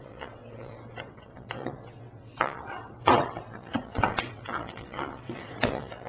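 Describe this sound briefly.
Hands handling and opening a cardboard box.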